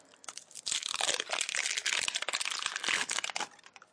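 Crinkling plastic wrapper being peeled and pulled off a small toy ball, a dense crackle of many small clicks starting about a second in and stopping just before the end.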